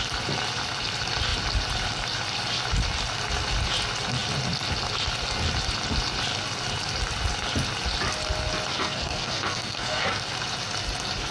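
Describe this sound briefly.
Broccolini, diced onion and basil sizzling in a nonstick saucepan with a splash of water: a steady crackling sizzle with a few brief clicks.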